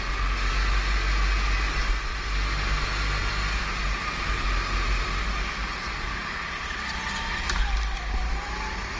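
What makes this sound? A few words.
go-kart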